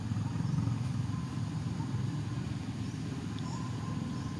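A steady low rumble with a hiss over it, and a faint thin tone that comes and goes in the middle and later part; no distinct sound event stands out.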